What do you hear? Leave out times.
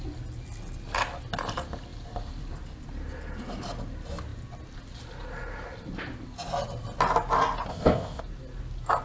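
Plastic clicks and knocks as an opened LED bulb's plastic housing and driver board are handled and the housing is fitted onto a lamp holder.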